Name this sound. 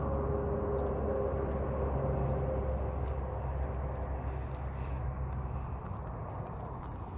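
engine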